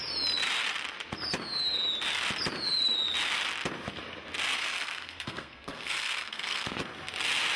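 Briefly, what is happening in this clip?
Aerial fireworks display: a rapid series of shell bursts banging, over a dense crackle.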